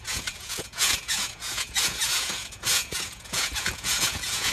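Trampoline mat and springs creaking and rustling under players bouncing on it, a run of short scraping bursts about two a second.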